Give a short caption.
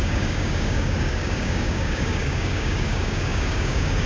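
Tecnam light aircraft's piston engine and propeller running steadily in flight, with rushing airflow, as heard from inside the cockpit: a constant deep drone.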